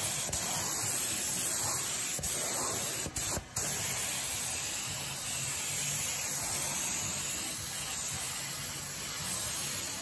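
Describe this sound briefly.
HVLP spray gun hissing steadily as it sprays red paint.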